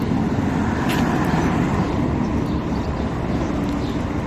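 Steady street ambience of road traffic, with a faint click about a second in.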